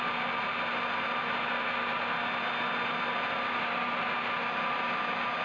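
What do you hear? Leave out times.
Homemade turbojet built from a turbocharger running on its first run-up: a steady roar with a high turbine whine and several other steady tones.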